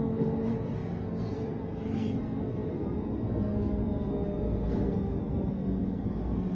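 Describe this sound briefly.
Siemens NF8U tram's electrical equipment running: a steady hum and low rumble with several tones drifting slowly up and down, and a few scattered clicks.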